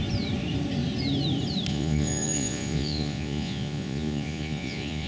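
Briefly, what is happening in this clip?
Small birds chirping repeatedly in short falling notes over the steady low rumble of the Portland Traction 4001 electric streetcar rolling along its track in the distance.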